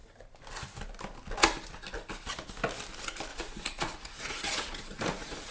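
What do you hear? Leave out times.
Cardboard trading-card mega box being handled and opened: light rustling and scattered clicks of cardboard as the top flap is pulled open.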